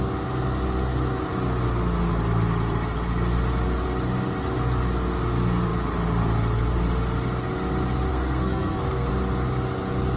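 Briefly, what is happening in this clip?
1952 Ford 8N tractor's four-cylinder flathead engine running steadily, belt-driving a McCormick-Deering No. 5 silo filler chopping corn.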